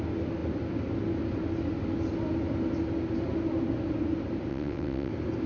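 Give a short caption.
Steady machinery hum of an indoor pool room's ventilation or filtration equipment, with a constant low tone. Faint brief splashes come from a child paddling on a pool noodle.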